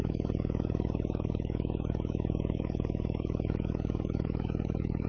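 Sound Splinter RL-p car subwoofers playing a sustained low bass tone at very high level, steady and unchanging with a fast flutter, pushing enough air to blow hair about in the cabin.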